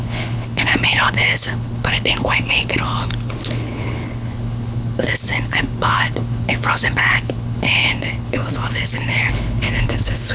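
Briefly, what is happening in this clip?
A woman whispering close to the microphone, broken by many small sharp clicks and taps, over a steady low hum.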